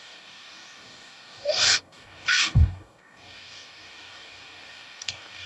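A person breathing out after a hit from a vape pen: two short breaths about one and a half and two and a half seconds in, with silence around them. A faint click comes near the end.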